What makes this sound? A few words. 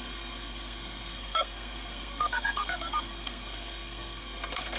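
phone dial tones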